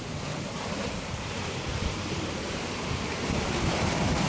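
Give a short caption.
Rough sea surf breaking and washing against a rocky shore, with wind buffeting the microphone.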